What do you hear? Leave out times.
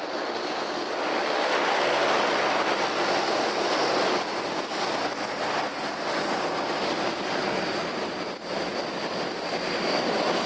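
Wind noise buffeting the microphone over the steady whine of a Boeing 737-800's jet engines at taxi power.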